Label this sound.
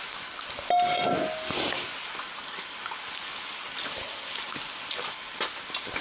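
spoon scraping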